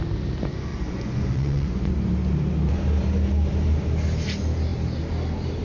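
Low vehicle rumble, growing louder in the middle and fading near the end.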